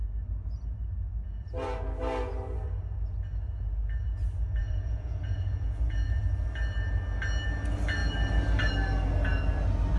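Union Pacific 1995, an EMD SD70ACe freight locomotive, sounds one short horn blast about two seconds in, then a bell rings steadily about every two-thirds of a second as the train approaches and passes. Under it the rumble of the locomotive and its train grows louder as it draws near.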